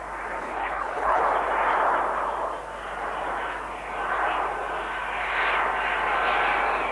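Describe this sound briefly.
Twin-engine CF-18 Hornet fighter jets (General Electric F404 turbofans) flying low approaches with gear down, giving a continuous loud jet roar.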